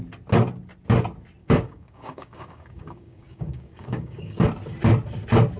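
The back of a hammer striking a car's sheet-steel door panel from behind to knock a large dent back out: four blows about half a second apart, a pause, then five more, each a dull thunk with a short metallic ring.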